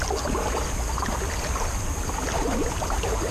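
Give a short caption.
Water sloshing and splashing in irregular bursts around the legs of a person wading through shallow bay water.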